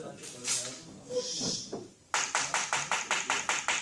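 Talk, then a marker scribbling on a whiteboard: a quick, even run of about a dozen short scratchy strokes, roughly seven a second, starting about halfway through.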